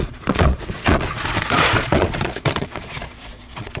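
A creased sheet of paper rustling and crinkling as it is handled, in several short irregular bursts.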